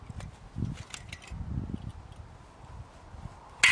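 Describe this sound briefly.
Bow saw handled against a snow-covered log: soft knocks and scrapes of the blade on the wood.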